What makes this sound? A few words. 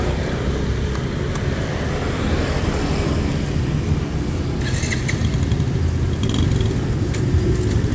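motorcycle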